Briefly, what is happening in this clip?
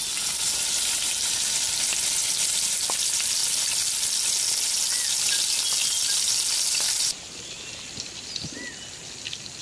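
Food frying in a pan: a steady, high sizzling hiss.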